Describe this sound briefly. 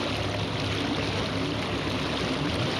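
Water rushing and splashing along the hull of a small fishing boat under way at trolling speed: a steady hiss, with a faint low engine hum beneath.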